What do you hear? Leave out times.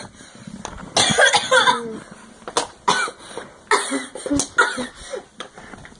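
A girl coughing and gagging in repeated harsh fits, choking on a goldfish cracker lodged in her throat.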